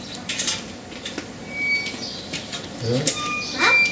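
A few short, high bird chirps, with faint rustles and a man's brief "huh?" near the end.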